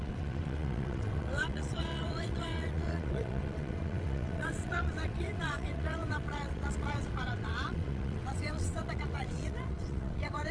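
Steady low rumble of a moving motorhome heard from inside its cab, with voices talking over it.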